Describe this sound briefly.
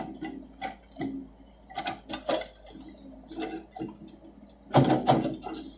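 Case backhoe loader digging soil with its rear bucket: irregular clanks and knocks, some in quick clusters, over a faint steady engine hum.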